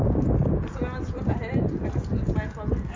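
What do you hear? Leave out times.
Voices of people talking in the background, mixed with irregular low knocks and bumps.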